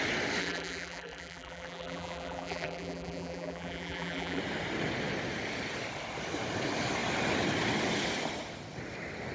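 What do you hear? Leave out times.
Small sea waves breaking on a sandy beach.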